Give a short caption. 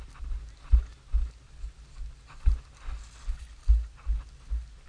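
Running footfalls picked up through a head-mounted camera.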